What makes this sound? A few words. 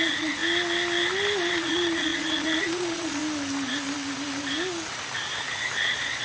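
humming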